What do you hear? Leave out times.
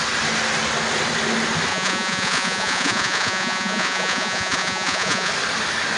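Two Tri-ang model trains running at once: a steady whirr and rattle of small electric motors and wheels on the rails, with a faint steady low hum underneath.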